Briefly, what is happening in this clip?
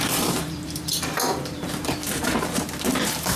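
A plastic-wrapped cardboard shipping box being cut and torn open by hand: irregular crackling and rustling of the plastic wrap and packing tape, with the cardboard flaps pulled back.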